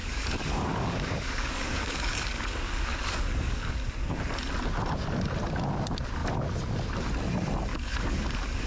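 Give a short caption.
Mountain bike rolling fast down a dry, rocky dirt trail: heavy wind rush on the microphone with tyres crunching over loose dirt and stones and frequent knocks and rattles from the bike over bumps.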